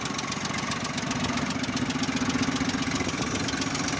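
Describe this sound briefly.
New Holland 3230 tractor's diesel engine running steadily while driving an air compressor, a constant mechanical drone.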